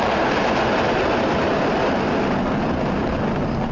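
Loud steady rushing road and wind noise from a moving vehicle, picked up by a dashcam.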